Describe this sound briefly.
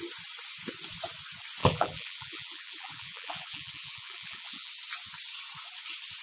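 Sliced meat and onions sizzling in a frying pan as a steady hiss. Scattered clicks and scrapes come from a spatula stirring them against the pan.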